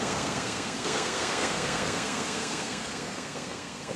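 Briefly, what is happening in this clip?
Sea surf washing at the shoreline.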